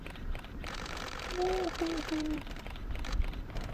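A constant low rumble with wind noise, a hiss swelling through the first half, and three short shouts from a person in quick succession around the middle.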